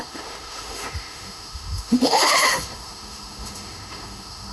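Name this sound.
goat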